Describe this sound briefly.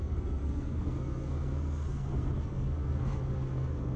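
In-cabin sound of a Toyota MR2's 3S-GTE turbocharged four-cylinder engine at a cruise, a steady low engine drone with road and tyre noise.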